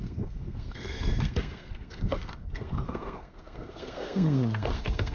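Wind rumble on the microphone with knocks and clatter of gear being handled on a bass boat's deck and bow. A short tone falls in pitch at about four and a half seconds.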